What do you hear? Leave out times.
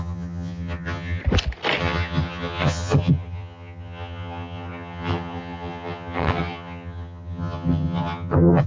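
Plastic courier mailer bag being handled and opened, crinkling and rustling in irregular bursts.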